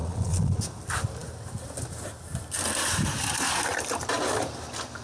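Handling and movement noises: scattered knocks and clicks, with a louder stretch of rustling about halfway through.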